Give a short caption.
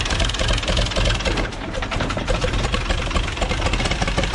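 UTB 445 tractor's diesel engine running steadily as the tractor pulls away slowly in gear, the clutch being let out gently.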